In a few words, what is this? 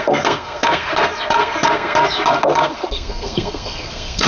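nail gun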